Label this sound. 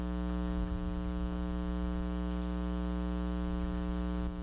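wood lathe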